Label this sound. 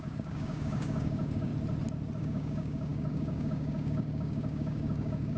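boat engine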